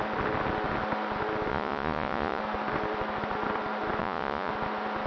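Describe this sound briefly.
Motor and nose propeller of a radio-controlled ASW 28 model glider running in flight, heard from an onboard camera as a steady hum with a few held tones over rushing air.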